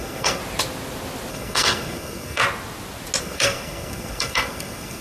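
Firewood crackling in a wood-burning stove: about nine sharp, irregularly spaced pops and snaps, some coming in quick pairs.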